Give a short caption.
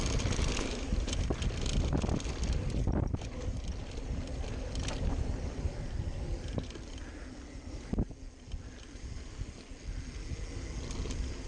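Mountain bike descending a dirt trail: tyres rolling over dirt and rocks and the bike rattling over bumps, with wind rushing across the microphone.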